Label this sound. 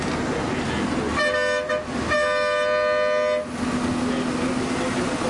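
vehicle horn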